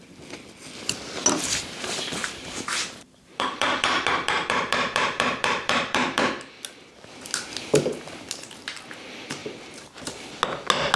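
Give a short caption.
A wood chisel is struck into a wooden workbench top to chop out a mortise, setting its walls with light taps. A few separate knocks come first.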